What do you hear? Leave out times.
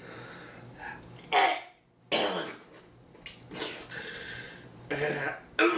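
A man coughing and spluttering with his mouth full of Nutella, in about seven short, harsh bursts, some voiced, with short pauses between them.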